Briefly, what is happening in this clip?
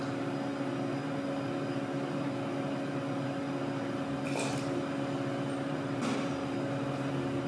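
Bar glassware and tools clinking and knocking now and then.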